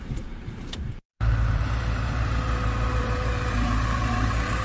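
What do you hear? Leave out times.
Diesel engine of an Atlas wheeled excavator on the rails, running with a steady low rumble.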